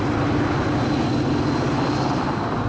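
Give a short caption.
EMD diesel switcher locomotive working under load.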